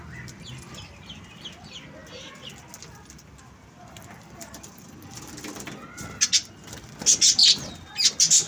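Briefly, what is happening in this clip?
Budgerigars chirping and chattering in quick runs of high notes.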